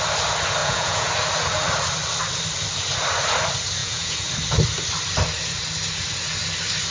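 Steady hiss of water running into a bathtub, with two dull thumps about four and a half seconds in.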